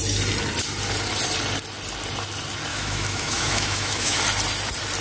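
Hot oil sizzling steadily as pieces of gram-flour-coated green cashew pakoda are dropped in by hand to deep-fry. The hiss sets in as the first pieces hit the oil.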